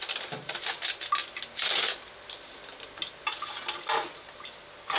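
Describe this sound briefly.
Kitchen work sounds.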